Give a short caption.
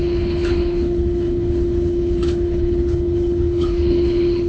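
Inside a city bus: a steady single-pitched hum over a low, constant engine rumble.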